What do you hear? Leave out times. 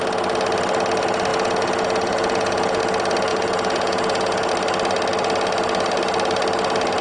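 8 mm film projector running: a steady mechanical whir with a constant pitch, unchanging throughout.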